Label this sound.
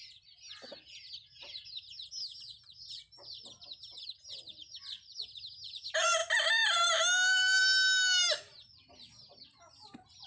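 rooster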